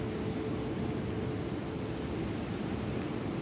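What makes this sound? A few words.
noise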